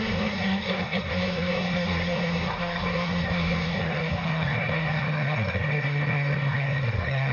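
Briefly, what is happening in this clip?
Suzuki GSX-R600's inline-four engine heard from a camera mounted on the bike.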